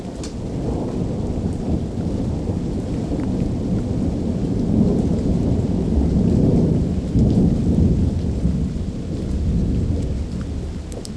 Copernicuslaan, Den Haag, Nederland - Thunder and rain
Typical summer thunder and rain.
(recorded with internal mics of a Zoom H2)
Zuid-Holland, Nederland, 10 June, ~15:00